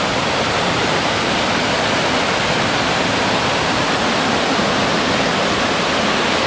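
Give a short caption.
Water pouring over a beaver dam in a small waterfall, a steady loud rushing and splashing.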